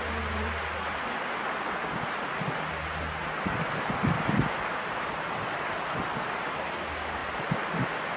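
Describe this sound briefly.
Steady, high-pitched chorus of insects, a continuous even whirr, with a low rumble coming and going a few times underneath.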